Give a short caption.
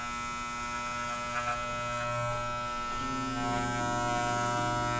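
Corded electric dog grooming clippers running with a steady buzz while trimming the fur on a miniature schnauzer's head.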